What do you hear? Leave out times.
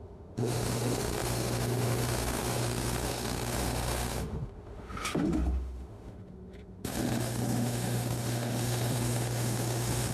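Stick (arc) welder laying beads on a steel beam.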